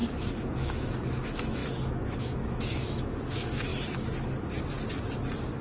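Soft, irregular rustling and rubbing of yarn drawn over the fingers and a crochet hook working stitches, over a steady low room hum. A brief voice sound comes right at the start.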